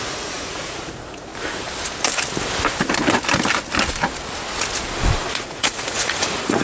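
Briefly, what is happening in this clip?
Rummaging in an open plastic fishing tackle box: irregular clicks, knocks and rattles of plastic and small gear.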